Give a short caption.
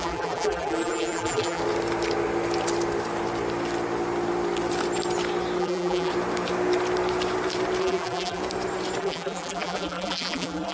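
Birds foraging among wood chips, logs and stumps: scattered sharp taps and pecks, irregular and unevenly spaced.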